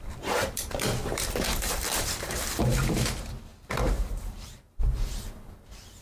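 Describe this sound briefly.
Plastic shrink wrap being torn and peeled off a cardboard trading-card box, crinkling, with a few thunks as the box is handled.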